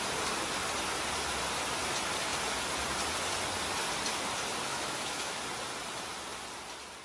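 Heavy rain falling steadily, an even hiss that fades out near the end.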